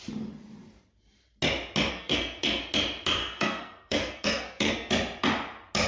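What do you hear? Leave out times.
Sledgehammer striking a steel pry bar to drive it under a carpet tack strip on a particleboard subfloor, metal on metal.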